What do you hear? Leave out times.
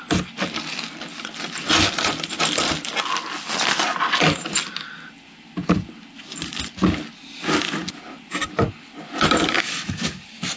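Irregular rustling and light taps as paper towel and a mesh drying net are handled while oily slices of canned pork luncheon meat are laid out and blotted.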